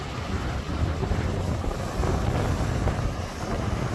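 Storm wind buffeting the microphone: a loud, gusting low rumble of noise.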